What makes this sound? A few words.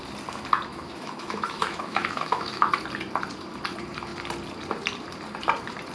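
frying egg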